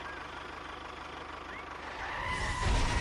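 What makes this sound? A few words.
tractor engine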